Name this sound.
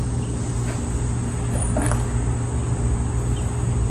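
hum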